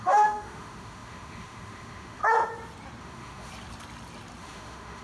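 Dog barking twice, two single barks about two seconds apart. These are demand barks at a ball floating out of reach in the pool.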